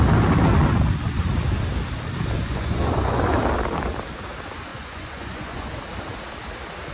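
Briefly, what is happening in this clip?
Fast-flowing mountain river rushing under a small bridge, a loud steady wash of water noise.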